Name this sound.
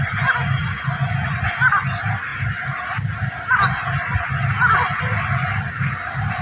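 francolin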